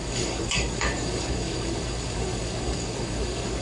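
Vegetables sizzling faintly and steadily in a hot skillet, with two sharp clicks close together about a second in.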